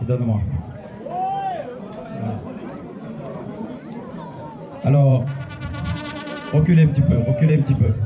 Rue du Pere Boiteau, Réunion - 20200705 1441-1510 remise de l-ercharpe du maire de CILAOS
20200705_1441-1510_remise_de_l-ercharpe_du_maire_de_CILAOS
La Réunion, France